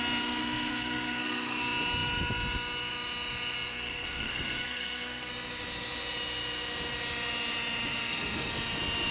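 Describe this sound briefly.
Radio-controlled scale Schweizer 300 model helicopter hovering.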